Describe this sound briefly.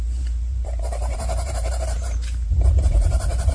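Coloured pencil shading on drawing paper: continuous scratching, rubbing strokes.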